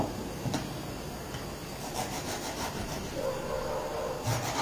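A kitchen knife cutting a small yellow tomato on a wooden cutting board: a few light taps of the blade on the board near the start, then faint sawing strokes through the tomato.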